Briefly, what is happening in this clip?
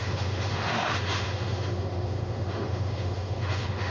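Hands squeezing soap-soaked sponges in a sink of thick foam: wet squelching and crackling of suds.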